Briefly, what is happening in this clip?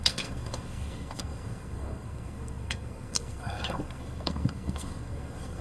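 Irregular, sparse clicks of typing on a laptop keyboard over a low steady hum.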